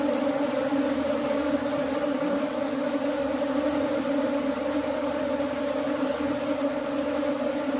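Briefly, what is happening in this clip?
Honeybees from a colony moved from a hollow log into a wooden hive box, humming steadily as they fly around and crawl over a hand.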